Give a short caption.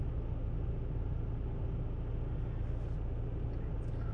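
Vehicle engine idling, heard from inside the stopped cab: a steady, unchanging low rumble.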